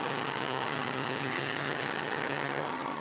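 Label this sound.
motorcycle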